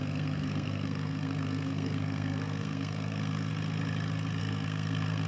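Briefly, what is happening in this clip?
Farmall pulling tractor's engine running hard at a steady speed as the tractor pulls down the track.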